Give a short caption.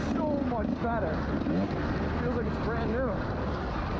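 Husqvarna TE 150 two-stroke enduro motorcycle engine under way on a dirt trail, its pitch climbing and dropping over and over as the throttle is opened and closed through the turns, over a steady low rumble.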